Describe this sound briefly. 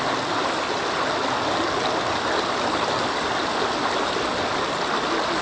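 Shallow creek water flowing and rippling, a steady even rush of running water.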